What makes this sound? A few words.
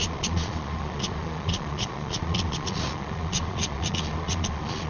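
marker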